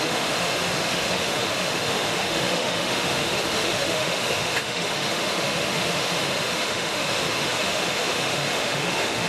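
Steady, loud rushing noise of a running blown film extrusion line and its blowers. There is a brief dip about four seconds in.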